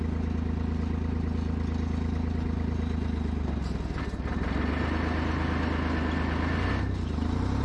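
Rough-terrain forklift's engine running steadily under load, its note changing about four and a half seconds in and again about seven and a half seconds in.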